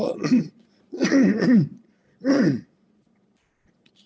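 A woman clearing her throat, three times in about three seconds.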